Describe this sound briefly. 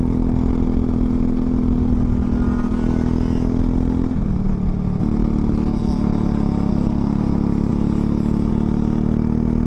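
Onboard sound of a Briggs & Stratton LO206 single-cylinder four-stroke kart engine running at speed on track.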